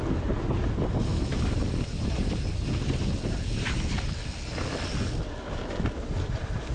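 Wind buffeting a GoPro's microphone as a Norco Torrent steel hardtail mountain bike is ridden at speed, first over a timber boardwalk and then onto dirt singletrack, with tyre rumble and a few short rattles from the bike.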